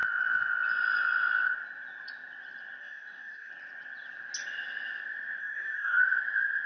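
Field recording of an outdoor animal chorus: a steady, high-pitched calling that drops away about one and a half seconds in and swells back a few seconds later. A short rising chirp sounds near the middle.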